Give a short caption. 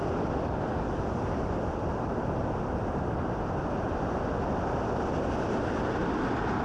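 Bow Falls on the Bow River.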